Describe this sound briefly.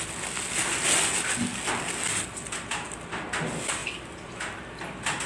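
Thin plastic produce bags crinkling and rustling as the vegetables inside them are handled, a dense run of sharp crackles.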